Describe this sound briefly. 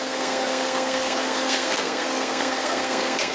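Steady hiss of water spray from the fishing boat's sprinkler jets hitting the sea, with frequent sharp knocks and slaps as skipjack tuna are swung aboard on poles.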